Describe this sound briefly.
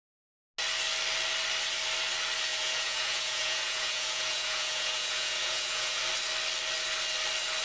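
Angle grinder with a flap disc running steadily while skimming the outer layer off a cattle horn: a steady motor whine under a coarse grinding hiss.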